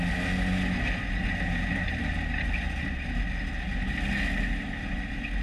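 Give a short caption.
Dirt-track stock car's engine at racing speed, heard from inside the cockpit, rising and falling with the throttle.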